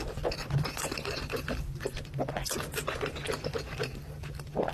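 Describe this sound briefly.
Close-miked eating sounds: chopsticks and a spoon scraping and clicking against a bowl, with wet chewing of rice, braised pork and egg. The sounds come in quick irregular clicks.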